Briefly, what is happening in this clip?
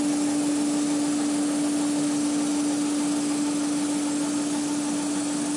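Epilog laser engraver running while raster-etching cardboard: a steady mechanical hum with one constant low tone as the laser head shuttles back and forth over the sheet.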